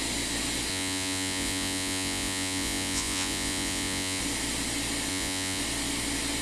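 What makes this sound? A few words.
fan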